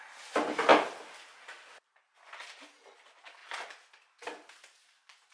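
Glazed ceramic donabe clay pot and its lid being handled: a loud knock about half a second in as the lid is taken off, then several softer clinks and scrapes of ceramic.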